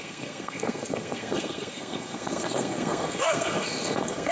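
Dog's feet pattering on an agility dog walk plank, a run of quick light taps that grows busier toward the end. Two short high-pitched voice calls come about a second apart near the end.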